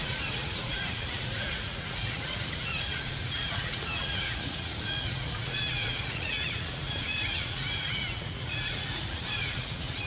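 Many short, high chirping animal calls repeating throughout, over a steady low rumble.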